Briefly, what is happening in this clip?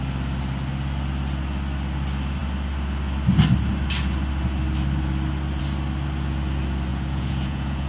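Skid steer loader's diesel engine running steadily at a constant speed, with a few short sharp knocks.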